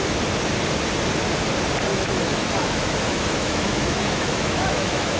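Steady, dense rush of a large waterfall and the river rapids above it, an even wash of water noise with no breaks.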